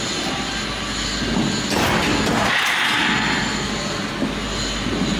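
Steady mechanical running noise of a hexagonal wire netting machine, with a low hum under it. It jumps louder about two seconds in.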